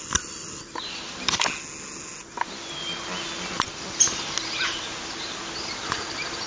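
Handling noise from a small handheld camera: a scattered handful of short clicks and knocks over faint outdoor background, the loudest a sharp click about three and a half seconds in. No coyote calls are heard.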